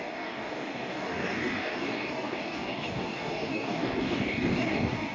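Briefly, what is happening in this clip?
Container freight train rolling past, its flatcar wheels clacking over rail joints with a steady rumble.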